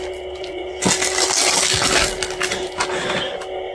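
Cellophane shrink-wrap on a sealed Blu-ray case crinkling and tearing as it is pulled off, busiest in a stretch starting about a second in, then softer rustling.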